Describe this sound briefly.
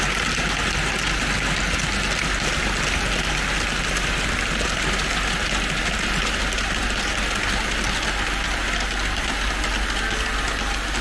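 Märklin H0 model trains running on the layout: a steady whir of motors and wheels on the track that slowly fades.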